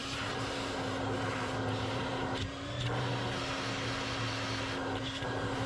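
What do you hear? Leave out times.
Shop vacuum running steadily, its hose nozzle sucking metal shavings and debris out of an engine block's valley. A constant motor hum sits under the rush of air, which changes as the nozzle moves and dips briefly a couple of times.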